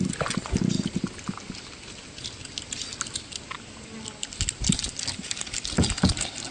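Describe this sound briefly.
Water splashing and knocks against a small fishing boat's hull as the rod and gear are handled, irregular.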